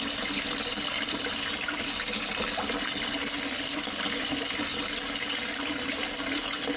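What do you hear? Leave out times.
Water pouring steadily into a sink that already holds standing water, with a continuous splashing rush that gradually gets quieter.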